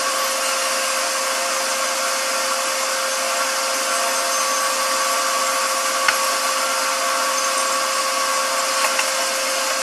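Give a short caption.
A small motor running steadily, an even hiss with a constant whine, broken by three short sharp clicks.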